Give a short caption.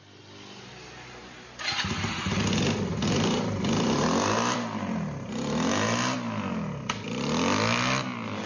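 Honda Benly 125T's air-cooled 125 cc parallel-twin four-stroke engine breathing through a pair of secondhand aftermarket silencers.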